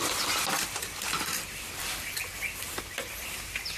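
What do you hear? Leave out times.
Kitchen knife knocking on a wooden chopping block as raw chicken breast is cut: a few sharp taps.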